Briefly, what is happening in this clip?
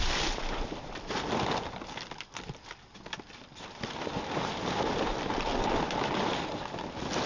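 Dry plant material rustling and crinkling as it is handled, with a couple of sharp knocks.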